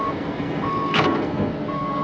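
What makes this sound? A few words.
backup alarm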